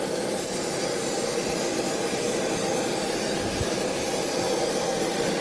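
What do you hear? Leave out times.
A gas torch with a rosebud heating tip burns with a steady hiss as it preheats a cast-iron casting.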